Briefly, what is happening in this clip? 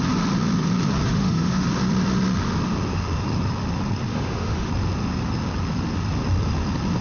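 An engine running steadily.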